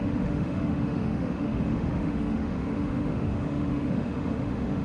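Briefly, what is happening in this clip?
Interior running noise of an Alstom R160A New York City subway car rolling into a station: a steady low rumble and hiss.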